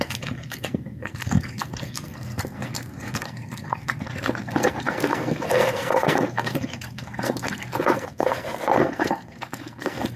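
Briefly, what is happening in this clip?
A dog eating soft egg and boiled rice from a bowl.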